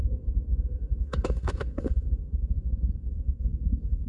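A steady low rumble throughout, with a quick run of five or six sharp clicks or taps about one and a half seconds in.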